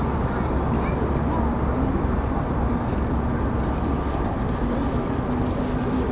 Речной вокзал, Барнаул, Алтайский край, Россия - River station
Barnaul river station on Ob river. Voices, ambience, announcements in Russian.
Altayskiy kray, Russia, June 2019